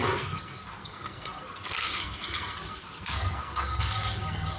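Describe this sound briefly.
Hand-washing a soapy car: wet swishes and splashes of a wash mitt and bucket water.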